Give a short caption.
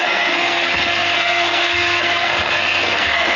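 Electric hand mixer running at a steady speed, its beaters churning cream and crushed Oreo biscuits in a stainless steel bowl, with a steady hum.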